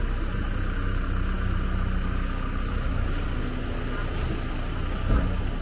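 A motor vehicle's engine running, a steady low sound in street ambience.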